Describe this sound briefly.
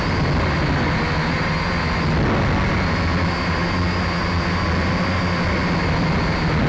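Quadcopter drone's electric motors and propellers buzzing loudly and continuously, heard close up from its own onboard camera.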